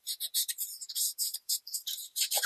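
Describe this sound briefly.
Sandpaper rubbed back and forth along the edge of a thin plywood strip, rounding the edge over.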